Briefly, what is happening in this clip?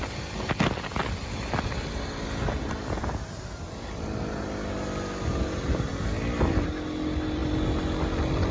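A KTM RC sport motorcycle's single-cylinder engine running while riding, with wind rushing over the microphone.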